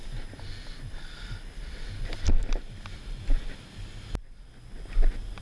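Wind and movement rumble on a head-mounted action camera's microphone as the wearer moves across the course, with one sharp knock about two seconds in.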